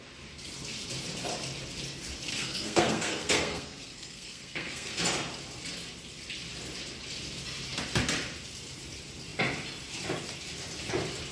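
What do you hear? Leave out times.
Stainless-steel pans, trays and utensils clattering on a steel worktop.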